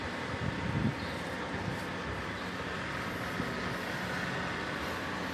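Steady, even machine hum, like a motor running, with a low drone under a wider noise and a brief knock about half a second in.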